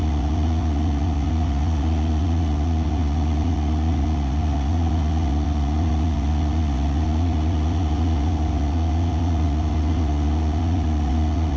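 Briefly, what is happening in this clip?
Single-engine light aircraft's piston engine and propeller running steadily in level flight, heard from inside the cabin as a constant low hum with steady tones.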